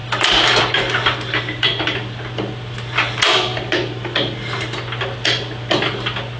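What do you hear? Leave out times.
A 1946 Wisconsin air-cooled engine being hand-cranked on a cold start, in repeated bursts of clanking with sharp knocks. It pops as it fires but does not catch, because the choke knocks off with each pop.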